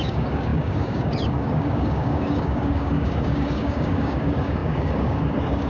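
A few faint, short, high puppy squeaks that fall in pitch, in the first half, over a steady low hum and hiss.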